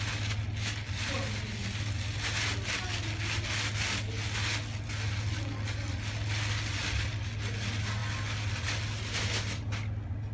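Plastic bag rustling and crinkling as soft white soap is squeezed out of it by gloved hands, stopping about nine and a half seconds in, over a steady low hum.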